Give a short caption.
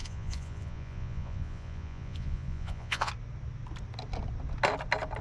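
Scattered clicks and clatters of fishing gear being handled aboard a kayak.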